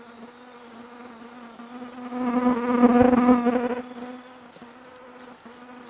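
A flying insect buzzing with a steady hum that comes close to the microphone about two seconds in, growing loud for a second or so with a wavering pitch before fading back to a faint drone.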